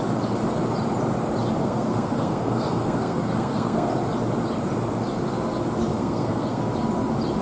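Steady rumbling noise of a Keihan electric train at the station platform, even in level throughout, with faint short high chirps repeating about every half second.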